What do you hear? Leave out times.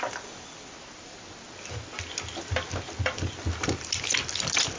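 Hand-cranked meat grinder clattering and clicking as it turns.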